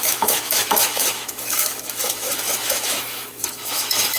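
Wire whisk beating a thick spiced flour batter in a glass bowl, in rapid rhythmic strokes, its wires clicking and scraping against the glass, with the wet slap of the batter; the strongest strike comes about a second in.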